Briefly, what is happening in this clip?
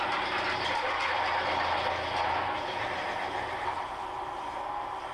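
Milling machine's angle head driving a large 15/16-inch drill into the steel end of a truck tie rod.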